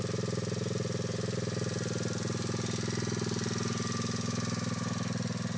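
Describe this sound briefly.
2010 Orion 110 cc pit bike's four-stroke single-cylinder engine idling steadily at an even pitch.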